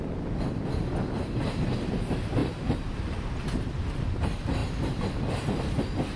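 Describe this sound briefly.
Union Pacific double-stack intermodal train's container well cars rolling past: steady noise of steel wheels on rail, with repeated clacks as the wheels cross rail joints.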